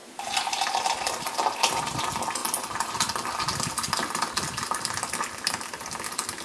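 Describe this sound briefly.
Water pouring in a steady stream from an electric gooseneck kettle into a glass measuring cup.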